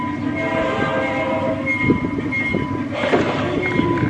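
Miniature ride-on passenger train moving off along small-gauge track, its wheels clicking and rattling over the rails under a steady whine. A short hiss comes about three seconds in.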